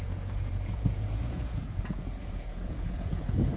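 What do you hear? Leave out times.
Quad bike (ATV) engine driving through snow and bog toward the microphone, growing steadily louder as it comes close.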